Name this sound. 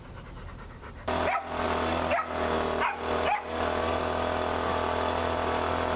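dog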